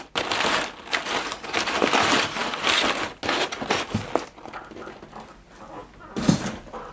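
Crumpled brown kraft packing paper rustling and crinkling as hands dig through it in a cardboard box, for about four seconds. A shorter rustle follows about six seconds in.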